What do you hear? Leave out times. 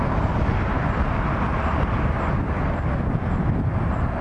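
Boeing 747-8's four GEnx turbofan engines on landing approach: a steady jet rumble.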